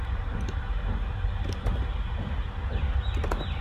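Scattered key clicks of typing on a computer keyboard, a few keystrokes at a time, over a low steady hum.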